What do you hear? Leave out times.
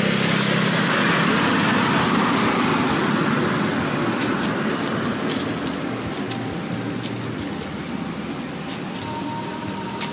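A motor vehicle passing by.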